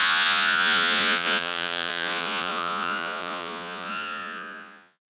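Saab 900 Turbo doing a burnout: the engine is held at high revs with a rapid pulsing while the tyres squeal. It cuts off abruptly about four and a half seconds in, leaving quiet room tone.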